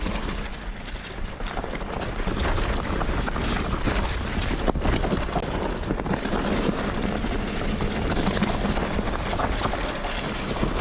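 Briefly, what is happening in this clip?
Mountain bike rolling downhill over dry fallen leaves and loose stones: continuous tyre crunch and rattle of the bike, with many small knocks and rumbling on the microphone.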